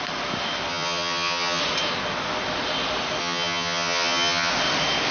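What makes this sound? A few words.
traffic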